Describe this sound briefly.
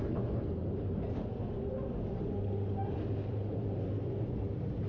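Dark-ride ghost train car running along its track with a loud, steady rumble, with a few sharp knocks along the way.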